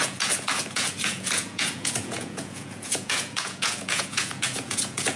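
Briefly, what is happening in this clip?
A tarot deck shuffled by hand: a fast, irregular run of crisp card clicks and flicks, with short pauses.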